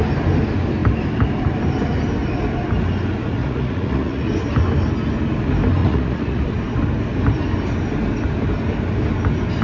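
An NYC subway train of R160B cars (Kawasaki-built, Siemens propulsion) running along the track, a steady rumble with scattered sharp clicks of the wheels over rail joints.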